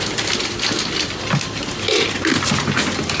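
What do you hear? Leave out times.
Handling noises at wire dog crates while a dog toilet tray is changed.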